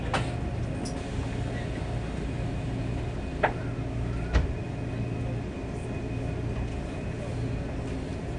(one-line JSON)
{"title": "Changhua, Taiwan - On the train", "date": "2012-02-01 09:32:00", "latitude": "24.09", "longitude": "120.55", "altitude": "23", "timezone": "Asia/Taipei"}